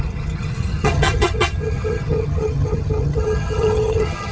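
Vehicle horns honking over the low rumble of a car heard from inside its cabin: a quick burst of several blasts about a second in, then a string of short toots, about three a second, ending in a longer held blast.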